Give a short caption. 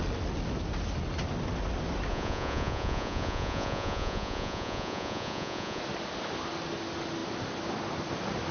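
Rushing roar of water and ice as the surge from a calving glacier collapse crashes over a small boat, with heavy buffeting on the microphone.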